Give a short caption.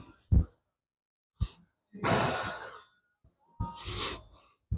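A man breathing hard with sharp exhales and gasps while doing cable face pulls for the rear shoulders.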